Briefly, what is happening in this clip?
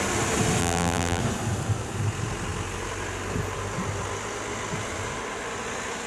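Cars on a race track.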